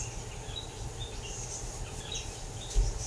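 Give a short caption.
Birds chirping busily, many short high calls scattered over a low steady hum.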